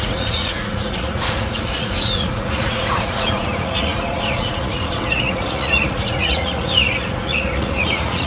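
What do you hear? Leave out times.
A faint early-spring mix of wild birds singing and calling, many quick chirps overlapping.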